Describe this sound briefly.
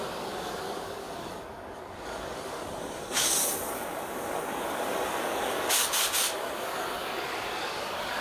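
Oxy-acetylene cutting torch hissing as it cuts through the old return springs of a semi truck's drum brake shoes.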